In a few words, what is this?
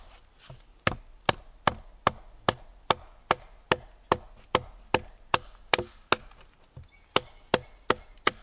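axe chopping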